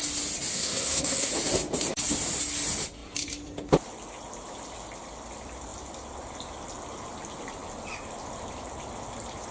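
Aerosol spray can hissing in short spurts for about three and a half seconds, then stopping. A single sharp click follows soon after, then only a low, even background.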